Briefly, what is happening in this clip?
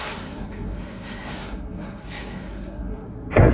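Rubbing and scraping noises.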